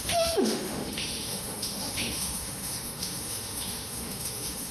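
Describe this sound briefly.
Hotel shower running: a steady hiss of spraying water just after the chrome mixer valve is turned on.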